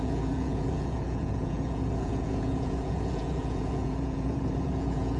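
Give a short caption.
Car engine running steadily under way, with a loud exhaust from a burst exhaust flex pipe that leaves the exhaust effectively straight-through.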